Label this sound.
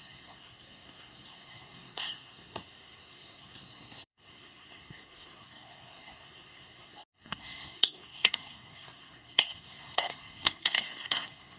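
spoon on wok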